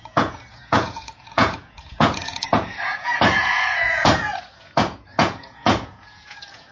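A rooster crowing about halfway through, among roughly ten sharp chopping strikes, one every half second or so.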